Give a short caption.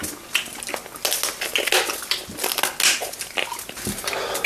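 Boiled lobster shell being cut and cracked with kitchen shears and shrimp shell peeled by hand: a run of sharp, separate cracks, snaps and crinkles.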